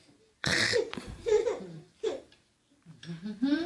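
A young child's laughter and vocalising. About a second in there is a sudden loud breathy burst, then a few short giggling syllables. Near the end comes a longer high-pitched call that rises and then falls.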